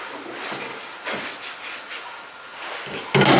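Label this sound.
staple gun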